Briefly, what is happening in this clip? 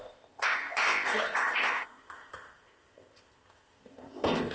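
Table tennis rallies.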